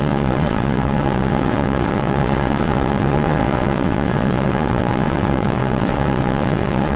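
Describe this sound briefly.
Steady road noise inside a moving car's cabin: tyres rolling on pavement and the engine at cruising speed, with a faint steady hum.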